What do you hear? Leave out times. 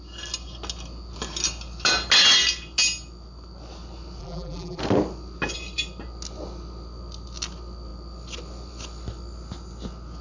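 Air-powered impact wrench loosening the mower's blade bolt.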